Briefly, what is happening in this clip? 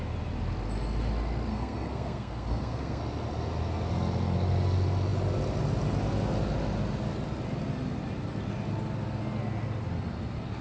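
Road traffic rumble as a motor vehicle passes.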